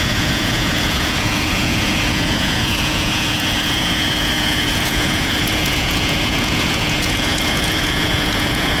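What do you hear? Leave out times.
Bonfire of cut pine branches and logs burning: a steady rush of flames with a hiss and occasional crackles and pops.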